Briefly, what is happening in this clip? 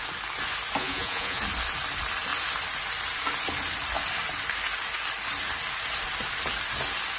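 Chopped vegetables sizzling in hot oil in a non-stick pan, a steady sizzle, while a wooden spoon stirs them, adding faint scattered scrapes and ticks.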